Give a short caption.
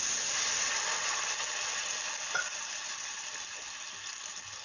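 Water poured onto sugar in a hot saucepan, hissing and sizzling loudly.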